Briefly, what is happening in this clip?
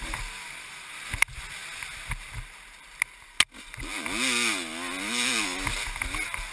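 1996 Honda CR250's single-cylinder two-stroke engine revving hard and dropping back again and again as the dirt bike is ridden round a motocross track, the pitch climbing and falling with each burst of throttle. Wind rushes over the on-bike microphone, with a few sharp knocks from the bike over bumps.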